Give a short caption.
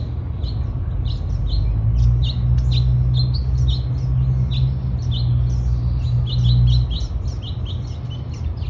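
Small backyard songbirds chirping and calling throughout.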